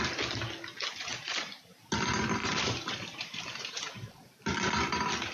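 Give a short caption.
Small plastic draw balls rattling and clattering against a glass bowl as they are poured in from a plastic bag and stirred by hand.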